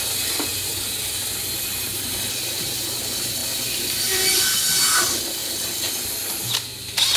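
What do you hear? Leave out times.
Workshop sounds of plastic tubing being cut and deburred.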